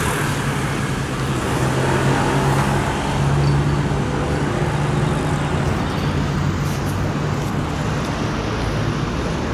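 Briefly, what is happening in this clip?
Motor traffic.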